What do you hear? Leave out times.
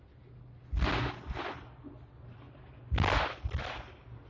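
Hong Kong double-deck tram rolling along its track, its wheels knocking over the rail joints.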